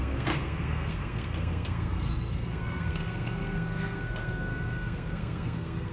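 Steady low rumble of background machinery, with a single sharp knock about half a second in.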